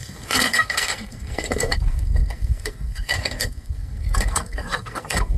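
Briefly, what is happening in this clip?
Metal cookware, small pots and a flatbread griddle, clinking and knocking as they are handled.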